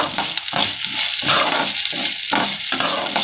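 Urad dal roasting in a little oil in a kadai, a steady sizzle, with a slotted metal spoon scraping and clinking against the pan about two to three times a second as the dal is stirred.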